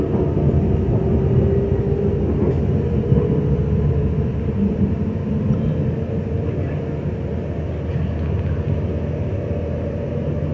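Dutch Sprinter electric commuter train running at speed, heard from inside the carriage: a steady rumble of the train in motion.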